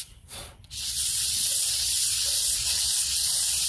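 Kawasaki ZX-10R clutch plate being rubbed by hand on 80-grit sandpaper on a flat surface: a steady hiss of sanding that stops briefly near the start and then resumes. It is cutting the glaze off a plate from a slipping clutch.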